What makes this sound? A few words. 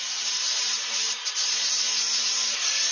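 angle grinder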